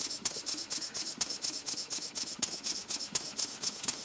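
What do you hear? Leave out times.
Fairbanks Morse Z single-cylinder gas engine running.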